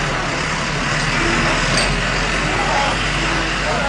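Heavy dump truck driving slowly past close by, its engine giving a steady rumble.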